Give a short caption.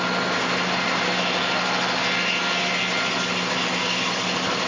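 Antique double-bladed circular sawmill running and cutting lengthwise through a log, a loud, steady whir of the spinning blades with the rasp of wood being sawn.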